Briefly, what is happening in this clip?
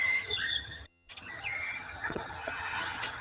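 Small birds chirping and singing in quick, busy phrases.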